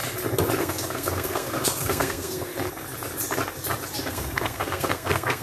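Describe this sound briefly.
Owo soup, a starch-thickened palm-oil soup, bubbling in a pot: a steady run of small, irregular pops.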